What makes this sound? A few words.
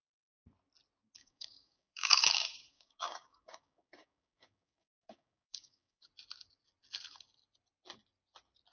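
cracker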